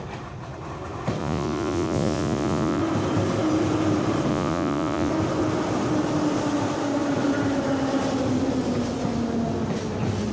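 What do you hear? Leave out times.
Kyiv Metro train running in, its traction-motor whine falling steadily in pitch as it slows over a loud wheel-and-rail rumble with clatter.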